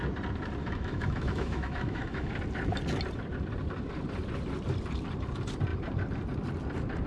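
Outboard motor of a small open fishing boat running steadily, with a couple of sharp clicks about two and a half and five and a half seconds in.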